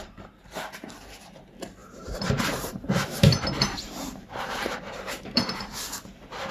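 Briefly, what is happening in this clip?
Kitchen knife sawing and scraping into a running shoe's rubber outsole and foam midsole, with the shoe being handled.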